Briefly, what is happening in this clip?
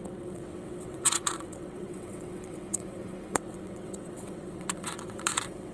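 Small plastic building bricks and minifigure parts clicking and rattling as they are handled, in scattered single clicks and short bursts.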